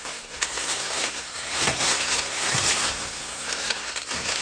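Thin plastic shopping bag crinkling and rustling as a hand rummages through it.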